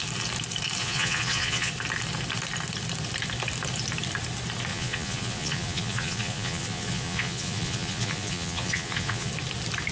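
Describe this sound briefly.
Small Vietnamese spring rolls (ram) frying in hot corn oil in a nonstick pan: a steady sizzle with many small pops and crackles.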